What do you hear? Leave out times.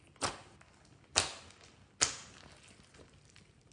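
Handfuls of glossy slime mixed with clay, foam and plastic beads being squeezed, stretched and folded, giving irregular bursts of sticky crackling with a few sharp snaps and quiet gaps between.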